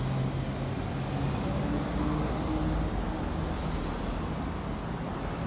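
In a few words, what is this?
car engine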